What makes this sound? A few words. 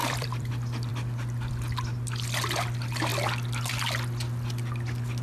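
water splash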